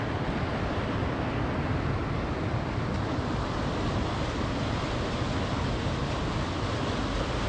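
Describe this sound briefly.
Steady rushing of fast-flowing river water, an even hiss-and-rumble without pause.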